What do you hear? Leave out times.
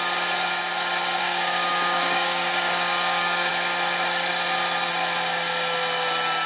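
1.5 kW air-cooled GDZ-80 spindle motor running on a BEST FC300 frequency inverter (VFD): a steady motor whine and cooling-fan noise, with a thin high whine throughout.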